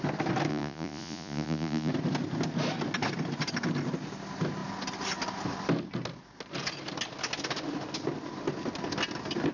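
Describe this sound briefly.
Faun Variopress rear-loader garbage truck running at the kerb, its engine and hydraulic bin lifter giving a steady hum. Over it come repeated clanks and knocks as plastic wheelie bins are hooked onto the lifter and tipped into the hopper.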